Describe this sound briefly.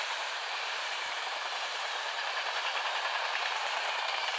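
Passenger train passing at speed.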